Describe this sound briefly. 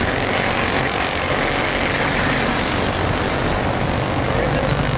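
Street traffic and engine noise heard from a moving vehicle driving through town.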